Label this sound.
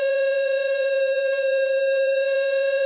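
conch shell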